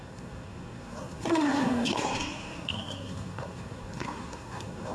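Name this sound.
tennis ball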